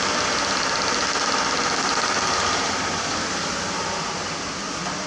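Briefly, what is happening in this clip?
Komatsu PC200 hydraulic excavator's diesel engine running steadily as it digs and swings loads.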